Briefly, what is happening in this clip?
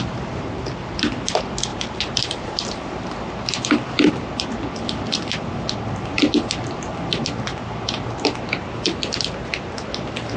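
Sparrow chicks pecking at food.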